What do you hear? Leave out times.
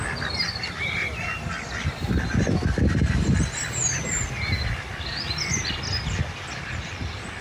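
Ducks and other waterfowl calling over and over, a busy run of quacks and honks.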